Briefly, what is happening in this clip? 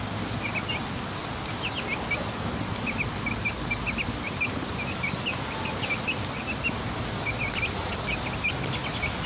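Young domestic chicks peeping: short, high-pitched cheeps repeated irregularly, often in quick runs.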